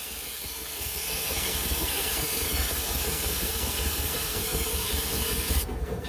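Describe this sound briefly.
Steam locomotive heard from inside its cab.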